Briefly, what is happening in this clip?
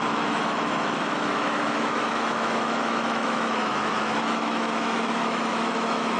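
Gasoline-engine water pump running steadily at a constant speed, an unchanging engine drone.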